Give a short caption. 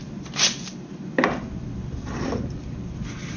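Hands handling items on a workbench: rubbing and rustling with a few light clicks and knocks, over a steady low hum.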